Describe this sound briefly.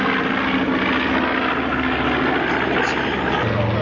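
Propeller airplane engines droning steadily as the plane flies past overhead.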